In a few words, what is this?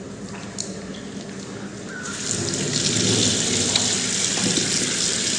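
water tap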